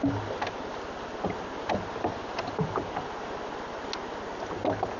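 Water lapping against a jet ski's hull on calm water, with a dozen or so irregular light clicks and knocks over a faint steady hiss; the loudest knock comes near the end.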